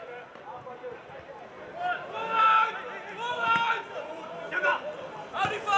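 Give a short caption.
Live pitch-side sound of an amateur football match: players shouting and calling to each other, with spectators talking, and a few sharp knocks scattered through.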